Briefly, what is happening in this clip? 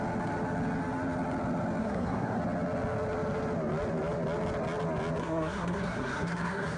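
Motor vehicle engine revved hard.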